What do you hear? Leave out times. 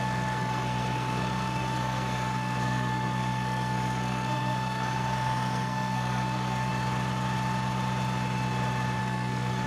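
Farm tractor's diesel engine running steadily while towing a broken tractor through a muddy rice field, heard from the driver's seat, with a steady whine over the engine note.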